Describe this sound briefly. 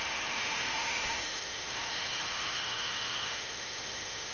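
Homemade 2x72 belt grinder, its 1.5 hp motor on a KBAC-27D variable-frequency drive, running the belt unloaded at full speed.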